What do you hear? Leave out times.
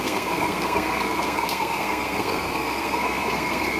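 A small electric mini chopper's motor running steadily with a high whine as it blends a yogurt-and-milk mixture in its bowl.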